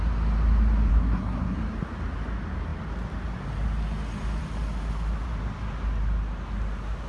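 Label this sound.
boat engine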